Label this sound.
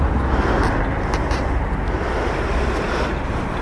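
engine idle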